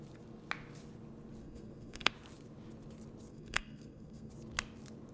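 Joints in a patient's hand popping during a chiropractic adjustment: four sharp cracks about a second and a half apart, the second one the loudest.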